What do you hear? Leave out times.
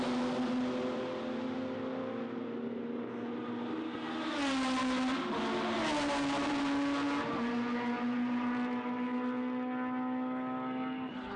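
Historic race car engines at high revs.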